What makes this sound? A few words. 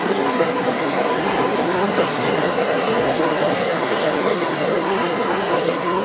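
freight train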